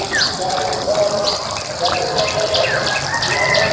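Aar fish curry simmering in a karahi, with small, scattered bubbling plops.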